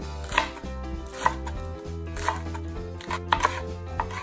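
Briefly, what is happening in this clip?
Chef's knife chopping green onions on a wood-fibre cutting board.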